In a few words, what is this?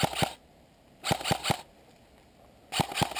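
airsoft gun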